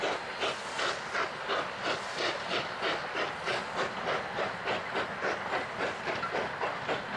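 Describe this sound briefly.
Narrow-gauge steam locomotive pulling a freight train.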